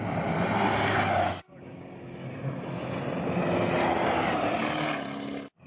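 Off-road rally pickup trucks running flat out on a sand track, engine noise rising and falling as they pass. A steady engine note slides a little lower over the later part. The sound breaks off sharply twice, where clips are cut together.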